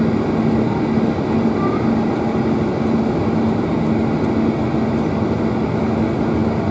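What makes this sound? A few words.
train horn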